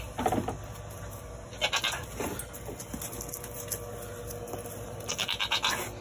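A goat bleating several times in short, quavering calls, the loudest about five and a half seconds in.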